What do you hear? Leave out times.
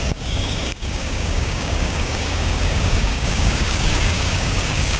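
Heavy rain falling steadily on a flooded street, with a low rumble underneath.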